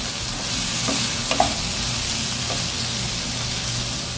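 Vegetables sizzling steadily in olive oil in a frying pan while a wooden spatula stirs them, with a few light knocks of the spatula against the pan.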